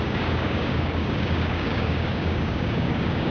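Rescue launch running at speed through choppy sea: a steady rush of water and spray over a low engine hum.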